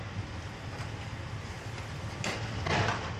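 Steady roar of a commercial kitchen's lit gas burners and ventilation, with a few clatters of metal ladles against pans about two and a half seconds in.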